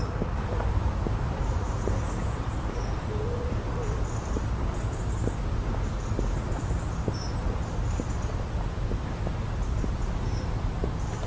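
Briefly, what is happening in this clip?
Birds calling.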